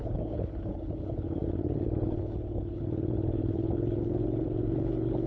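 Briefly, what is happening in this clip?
Honda NC700's 670 cc parallel-twin engine running under a rider on a rough dirt road.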